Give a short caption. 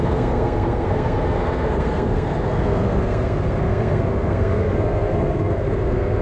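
MAN LE280B 4x4 truck's diesel engine running steadily as the truck drives, its pitch shifting a few times, with rumble from the drivetrain and road.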